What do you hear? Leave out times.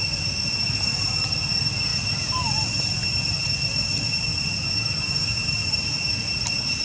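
Steady, high-pitched drone of forest insects such as cicadas or crickets, with a few brief faint chirping calls and a low rumble beneath.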